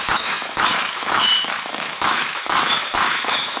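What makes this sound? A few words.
revolver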